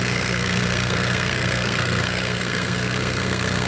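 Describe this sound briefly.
Allis-Chalmers D-17 farm tractor engine running steadily under load as it pulls a weight-transfer sled, its pitch holding nearly constant.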